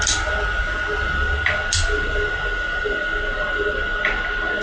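ShI-11 rotary stepping switch being pulsed: sharp metallic clicks as its electromagnet pulls the armature in and the return spring drops it back, the driving pawl stepping the ratchet wheel one tooth each time. The louder clicks come about every two seconds, several with a fainter click just before.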